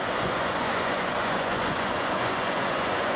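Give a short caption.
Water flowing in a small canal: a steady, even rushing that does not change.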